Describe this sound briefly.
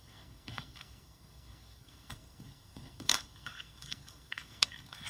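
Scattered light clicks and taps of paper and stationery being handled on a desk.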